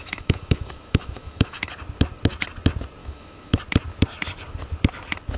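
Tablet stylus tapping and clicking against the screen during handwriting: irregular sharp clicks, about four a second.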